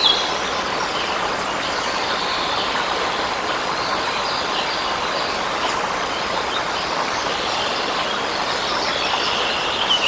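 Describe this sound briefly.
Steady outdoor background hiss with short bird chirps.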